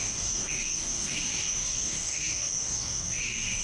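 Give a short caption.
Tropical rainforest ambience.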